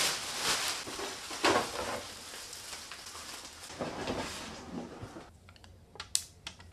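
Plastic wrapping and cardboard box rustling as an air fryer oven is lifted out of its packaging. It quiets after about five seconds, leaving a few sharp crackles as protective film is peeled off the control panel.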